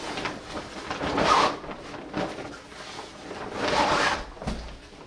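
Fabric carrying bag rustling and scraping as a folded camping cot is slid out of it, with two louder swishes about one and a half and four seconds in.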